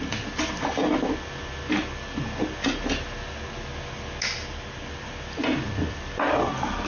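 Hands handling electric-scooter wiring and a plastic housing: scattered small clicks and knocks, with a sharp snip of wire cutters about halfway. Louder rustling and scraping of the plastic shell and wires near the end.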